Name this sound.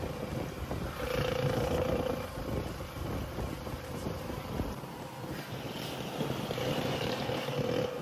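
vehicle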